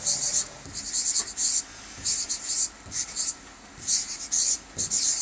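A pen writing on an interactive touchscreen display: a quick series of short, scratchy strokes with brief gaps between them as words are handwritten.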